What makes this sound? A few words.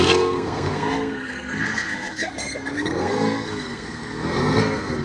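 car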